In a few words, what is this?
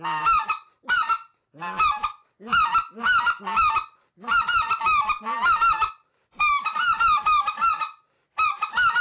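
goose call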